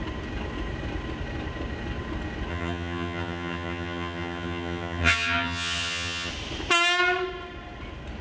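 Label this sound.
diesel locomotive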